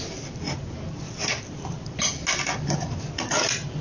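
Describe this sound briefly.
A knife blade scraping along the inside of a steel loaf pan, loosening a baked cake from its sides, in short irregular strokes with the odd clink of metal on metal.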